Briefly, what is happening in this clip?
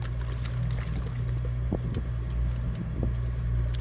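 Fishing boat's engine running with a steady low drone, overlaid by scattered clicks and knocks from gear being handled on deck.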